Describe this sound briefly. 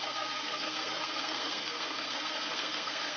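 Electric meat grinder's motor running steadily under load as it grinds pizza through the cutting plate, an even, unbroken hum.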